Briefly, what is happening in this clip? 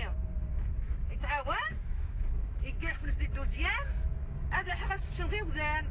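Steady low rumble of a car on the move, heard from inside the cabin, with speech over it.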